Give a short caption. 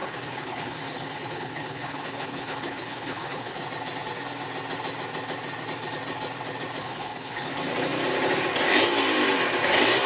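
Honda NSR 150's two-stroke single-cylinder engine running through a Tyga exhaust. It idles steadily.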